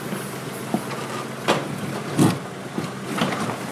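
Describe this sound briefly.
JCB 3CX backhoe loader's diesel engine running steadily while its steel bucket digs out broken concrete.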